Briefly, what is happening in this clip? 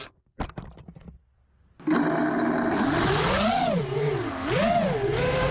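Mini FPV quadcopter's electric motors whining, the pitch swooping up and down with the throttle.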